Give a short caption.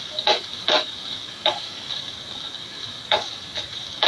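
A spatula tapping and scraping against the pan while sliced onions and cumin seeds are stirred: irregular sharp clicks at uneven intervals over a faint steady hiss.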